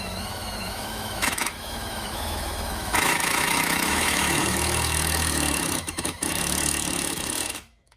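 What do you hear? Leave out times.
Hilti SID 2-A cordless impact driver drilling a pilot hole into aluminum tubing, with a rattling hammering sound.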